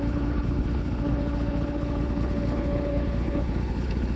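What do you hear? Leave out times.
Bolens GT1800 garden tractor's engine running steadily.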